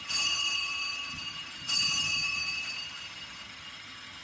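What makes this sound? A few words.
bell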